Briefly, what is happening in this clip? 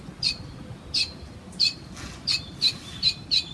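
Young barn swallow chirping over and over.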